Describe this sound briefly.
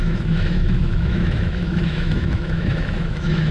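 Wind noise on the microphone of a bicycle-mounted action camera, mixed with the tyre and road noise of the moving bicycle and a steady low hum.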